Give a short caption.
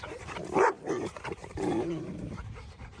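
Rottweiler panting.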